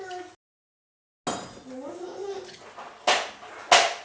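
A woman's voice murmuring without clear words, cut by about a second of dead silence. Near the end come two sharp knocks of a knife on a wooden cutting board as ginger is sliced.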